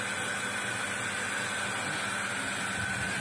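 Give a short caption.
Pipeline milking machine running: a steady hiss of air drawn through the vacuum line.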